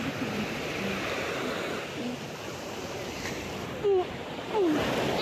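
Small waves of the Gulf of Mexico breaking and washing up onto a sandy beach: a steady rush of surf. A voice cuts in briefly near the end.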